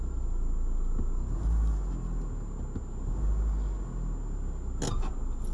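Car engine running, heard inside the cabin as a steady low rumble while the car rolls into a parking space and stops. About five seconds in come a sharp click and then several clicks and jangling keys, and the rumble falls away near the end.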